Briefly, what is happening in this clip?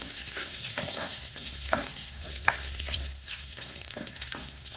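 Cashews and raisins sizzling in hot ghee in a wok. The sizzle is loudest as they go in and slowly dies down.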